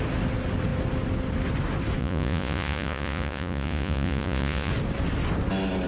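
Heavy wind buffeting on a motorcycle helmet camera's microphone at highway speed, with the motorcycle engine's steady drone underneath. Near the end it cuts abruptly to a quieter, clearer engine hum of a scooter riding in slow traffic.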